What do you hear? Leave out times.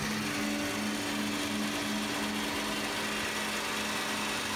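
Transformer oil filtration plant running, its electric dirty-oil, clean-oil and vacuum pumps switched on.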